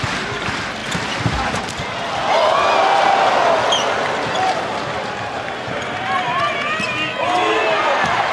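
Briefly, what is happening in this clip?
Handball match sound from court level: a handball bouncing on the indoor court over steady arena crowd noise, which swells loudly several times.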